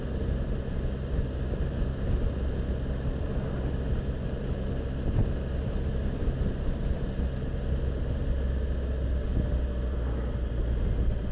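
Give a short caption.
Wind noise rumbling on the microphone over the steady running of a 2015 Can-Am Spyder RT's three-cylinder engine as the trike cruises at a constant speed.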